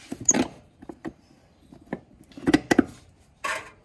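Scattered metallic clinks and knocks from hands working at a car's tail shaft under the car, with a cluster of sharp clanks about three seconds in and a short scraping rattle just after.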